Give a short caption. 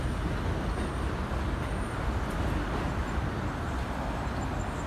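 A New York City Subway G train running through the station without stopping, its wheels clacking rapidly over the rail joints under a heavy rumble.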